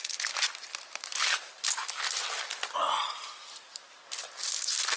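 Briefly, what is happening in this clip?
Crinkling, crackling handling noise in several bursts.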